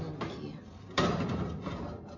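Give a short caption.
Metal baking tray of cupcakes being moved to a higher shelf of an open oven: the tray scrapes and clunks against the oven's rails.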